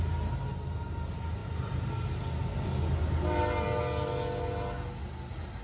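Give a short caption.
Florida East Coast freight train passing.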